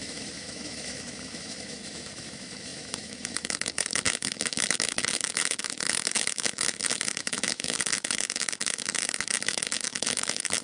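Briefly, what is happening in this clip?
Jake's Fireworks 'Frosty Mug of Beer' firework fountain spraying sparks with a steady hiss.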